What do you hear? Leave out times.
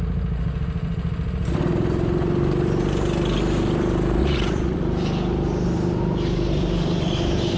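Go-kart heard from on board while lapping an indoor track: a steady low engine drone with a held tone.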